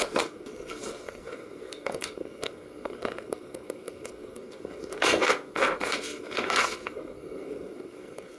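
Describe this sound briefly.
Fanfold continuous-feed printer paper being handled and its pages flipped over: irregular rustles and crinkles in several separate flurries.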